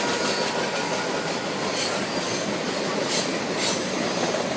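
Freight train of tank cars rolling past: a steady rumble and clatter of steel wheels on rail, with a few brief high-pitched hisses about two and three and a half seconds in.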